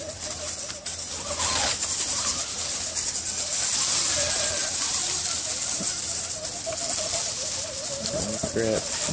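Electric motor and gear whine of a Holmes Hobbies-powered Axial SCX10 RC rock crawler, its pitch wavering with the throttle as it crawls. There are a few knocks about one and a half seconds in.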